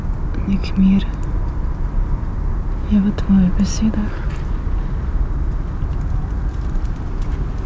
tree crown poems, Piramida - lunar
partial lunar eclipse, full moon, whisperings and spoken words, traffic hum